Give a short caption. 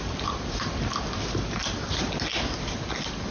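Boston terrier licking a hand.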